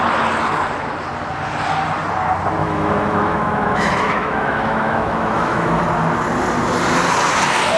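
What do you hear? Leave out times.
Several road cars cornering on a race circuit one after another: engine notes falling and rising in pitch as they brake into and accelerate out of the turn, with tyres squealing through the corner.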